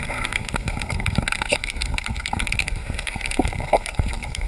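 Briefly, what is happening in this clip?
Underwater sound heard through a GoPro's waterproof housing: a muffled wash of water dotted with constant crackling clicks.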